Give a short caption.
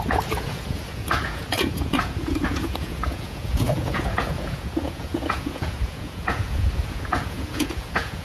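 Small fire of dry sticks and twigs crackling and popping, with many short sharp snaps. Water is poured from a plastic jerrycan into a kettle at one point.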